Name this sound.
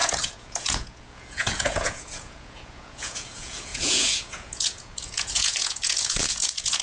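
card pack wrapper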